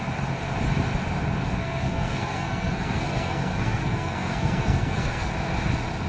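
John Deere 7250R tractor's six-cylinder diesel engine running steadily under load while pulling a mounted plough through the soil, with wind buffeting the microphone.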